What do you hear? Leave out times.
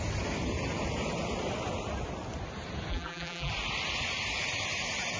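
Sea surf washing onto a pebble beach.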